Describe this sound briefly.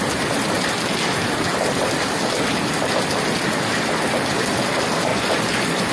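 Steady rain falling, an even hiss of rain with many small drop ticks through it, unchanging throughout.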